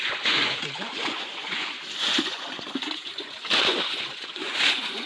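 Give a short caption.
Water splashing and sloshing again and again as plastic buckets are scooped into a shallow stream pool and emptied out, bailing the pool dry to expose the shrimp hiding under the stones.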